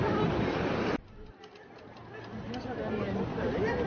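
Busy outdoor ambience with people talking; about a second in it gives way to a quieter street where a typewriter's keys clack in scattered, irregular taps under faint voices.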